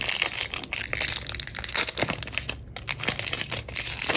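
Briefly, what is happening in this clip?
Plastic foil wrapper of a Pokémon booster pack crinkling loudly and irregularly as it is handled and torn open.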